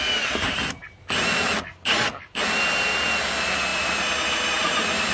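Cordless drill spinning a hole saw through the plastic wall of an IBC tote: a steady motor whine that stops briefly three times between about one and two and a half seconds in, then runs on steadily.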